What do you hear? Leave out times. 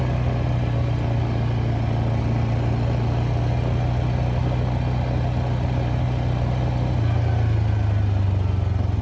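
ATV engine running while being ridden.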